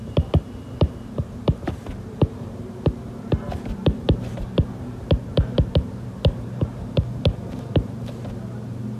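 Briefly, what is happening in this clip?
Stylus tapping and clicking on a writing tablet while handwriting.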